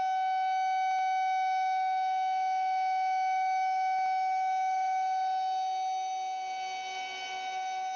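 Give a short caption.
Federal Signal 2001-130 electromechanical outdoor warning siren sounding a steady tone on test.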